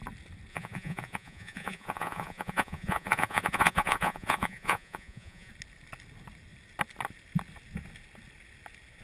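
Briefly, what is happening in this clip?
Underwater sound through a mask-mounted camera's housing: a steady hiss with dense crackling clicks and muffled water noise.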